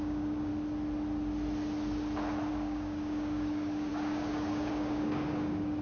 Berlin, Schönleinstr. - station cleaning
subway u8 schönleinstr., workers cleaning the station at night.